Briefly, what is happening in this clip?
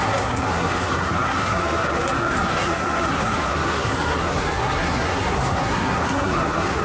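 An emergency vehicle's wail siren sounding in the distance of the city.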